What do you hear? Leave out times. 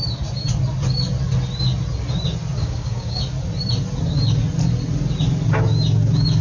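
A steady low hum.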